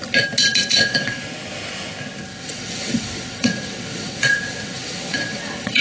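Paintbrush being washed in a water jar: a quick cluster of clinks as the brush knocks against the jar about half a second in, then a few light taps and some stirring.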